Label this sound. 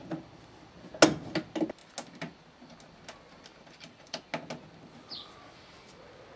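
mower deck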